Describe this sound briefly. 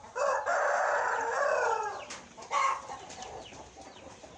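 Chickens clucking on and off.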